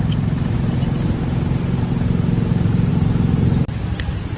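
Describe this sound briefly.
A steady low mechanical hum, like a motor running at a distance.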